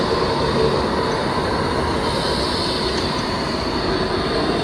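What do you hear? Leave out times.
Tram running along street track, a steady rumble of wheels on rails with a high whine over it, slowly easing as it moves away.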